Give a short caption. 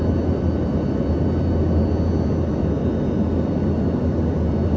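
Cabin noise of an Embraer ERJ-145 in flight: a steady low drone and rush from its rear-mounted Rolls-Royce AE 3007 turbofans and the airflow.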